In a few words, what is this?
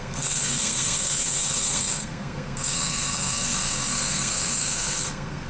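robot arm motor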